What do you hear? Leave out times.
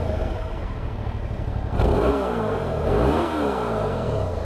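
Suzuki V-Strom 650 XT's 645 cc V-twin engine running steadily.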